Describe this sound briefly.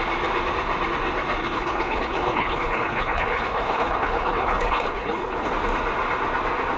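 A passenger train rolling along the track with a steady rumble, heard from a car driving alongside it, with the car's own road noise underneath.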